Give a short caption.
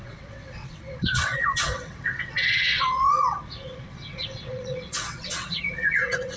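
Parakeets calling around an open aviary: many short, sharp squawks and chirps scattered through, with a few calls that bend up and down in pitch.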